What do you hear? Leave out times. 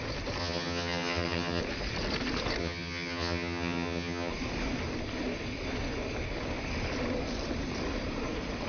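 Heavy wind rumble on an action camera's microphone while riding a mountain bike over a dirt jump line, with tyres and frame rattling on the dirt and a few sharp knocks from landings.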